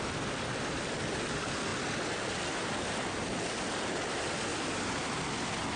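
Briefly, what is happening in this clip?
Floodwater of the Caroní River, swollen after heavy rain, rushing through wide rapids and falls: a loud, steady whitewater rush.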